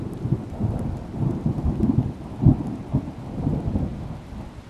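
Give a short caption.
Thunder: a faint rumble builds.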